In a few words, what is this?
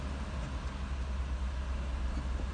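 car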